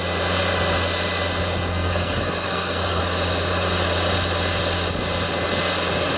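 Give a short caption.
Fendt 936 Vario tractor's six-cylinder diesel engine running under load as it pulls a nine-furrow Lemken plough through the soil.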